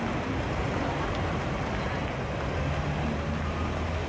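Diesel engine of a wooden abra water taxi idling at the dock, a steady low hum that grows a little stronger near the end, over constant background noise.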